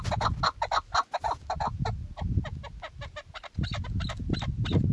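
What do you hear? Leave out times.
Female chukar partridge calling.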